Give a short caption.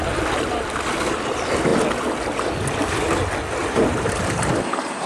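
Rowboat on calm river water.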